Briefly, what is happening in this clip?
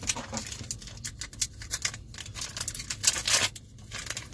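Small hard objects being handled close to the microphone.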